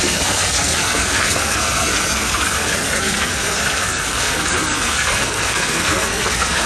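Small indoor fountain's single vertical water jet falling back into its pool, a steady splashing hiss.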